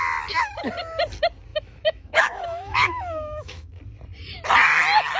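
A puppy screaming and yelping in protest at having its nails clipped: a shrill, wavering cry at the start, short yelps about two and three seconds in, and another long scream near the end.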